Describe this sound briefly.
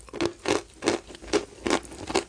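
Dry chalk being bitten and chewed: a dense run of sharp, crisp crunches as pieces are bitten off and ground between the teeth.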